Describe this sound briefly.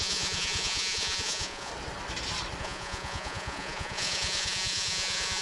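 Engine-driven shake mill at work: the engine runs steadily with a fast low chugging while the saw cuts short log blocks into shakes in repeated passes, each cut a loud hiss with a whining blade tone that stops between passes.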